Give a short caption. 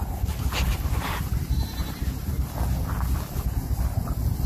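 Goats bleating faintly over a steady low rumble.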